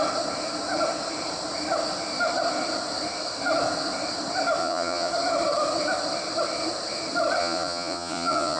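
Siamang calling: a repeated series of short, pitch-bending whooping calls, roughly one to two a second, over a steady high-pitched background drone.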